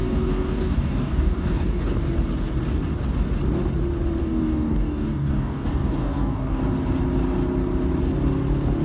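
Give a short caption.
Car engine running hard on a race track, heard from inside the cabin. Its note rises and falls several times as the car accelerates and slows for corners, over a heavy rumble of wind and road noise.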